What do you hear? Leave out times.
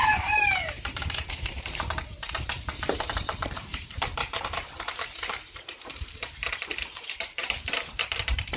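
Long-handled brooms scraping and scratching across a stone floor in a steady run of dry ticks.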